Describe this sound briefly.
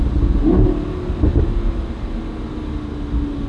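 The 2016 Lamborghini Huracán Spyder's 5.2-litre V10 is running at a steady cruise, heard from the open cockpit.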